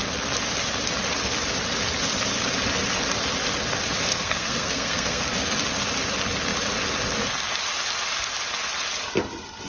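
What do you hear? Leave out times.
Leafy greens sizzling steadily as they are stir-fried in a hot nonstick pan with a wooden spatula.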